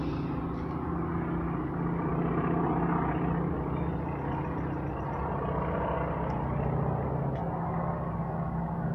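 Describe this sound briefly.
Engines of two aircraft flying past overhead in formation.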